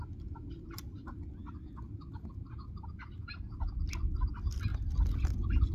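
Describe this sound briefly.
Chukar partridges calling.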